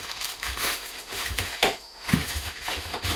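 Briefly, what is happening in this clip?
Rustling and scattered small clicks and taps as sugar is scooped out with a tablespoon for the sushi vinegar.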